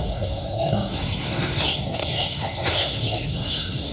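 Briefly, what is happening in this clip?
Steady high-pitched insect chorus, with a few soft rustles and scrapes from hands digging in loose soil.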